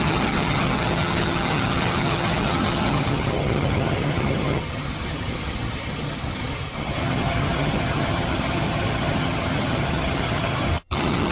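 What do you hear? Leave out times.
Heavy flow of a waterfall pouring over a rock ledge into a churning pool: a loud, steady rush of water.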